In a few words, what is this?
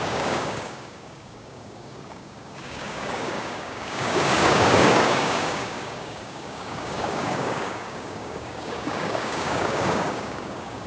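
ocean surf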